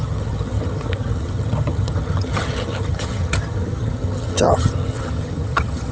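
Honeybees buzzing steadily around the hives, with a few soft low thumps partway through.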